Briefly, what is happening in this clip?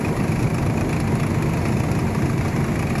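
Heavy vehicle's engine running steadily while driving, a constant low drone without changes in speed.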